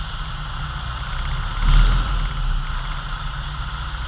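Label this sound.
truck engine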